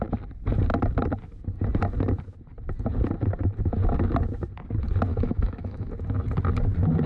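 Wind buffeting the microphone in a steady low rumble, with irregular clicks and knocks as a conventional saltwater fishing reel is cranked and the rod is handled.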